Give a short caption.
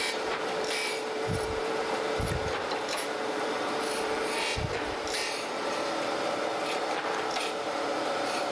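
Landis surface grinder's abrasive wheel grinding rough straight edge castings: a steady motor hum under a hiss that swells in bursts as the reciprocating table carries the castings back and forth under the wheel.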